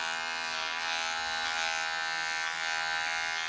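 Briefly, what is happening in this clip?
Corded electric hair clippers running with a steady buzz as they are run up through short hair on the side of the head.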